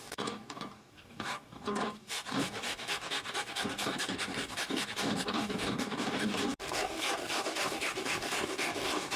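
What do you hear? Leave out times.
Onion being grated on a metal box grater over a steel bowl.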